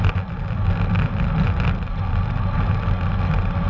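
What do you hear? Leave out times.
Steady low rumble of wind and road noise on a GoPro camera's microphone while cycling.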